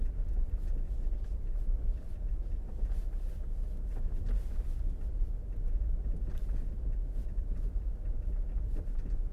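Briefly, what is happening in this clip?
Low, steady rumble of a vehicle moving slowly along a rough dirt track.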